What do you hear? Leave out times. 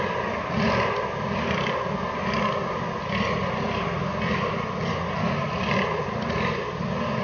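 Fallow deer bucks groaning in the rut.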